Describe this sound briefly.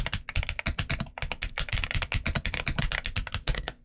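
Continuous fast typing on a Zuoya GMK84 (Boyi LS01) mechanical keyboard with KTT Kang White linear switches and dye-sublimated PBT Cherry-profile keycaps: a dense, steady stream of keystrokes, close-miked.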